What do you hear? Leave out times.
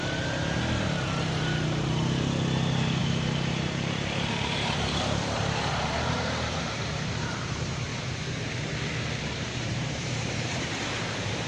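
Motor vehicles driving slowly through a flooded street. A steady rush of water runs throughout, splashing off the wheels, under the low hum of engines.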